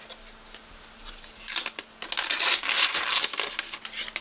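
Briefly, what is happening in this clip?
Plastic wrap and paper packaging of a laptop box being pulled off and unwrapped by hand: crinkling and tearing in four bursts.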